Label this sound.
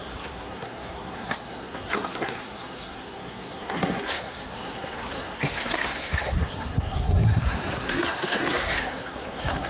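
fish splashing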